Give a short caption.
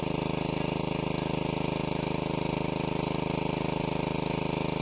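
Small engine driving a water pump, running steadily at an even speed with a fast, regular beat.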